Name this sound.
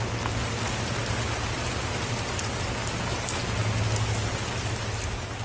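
rain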